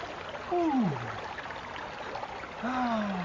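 A man's voice letting out two long wordless cries that fall in pitch, a reaction to the cold water he has just plunged into, over the steady rush of a creek.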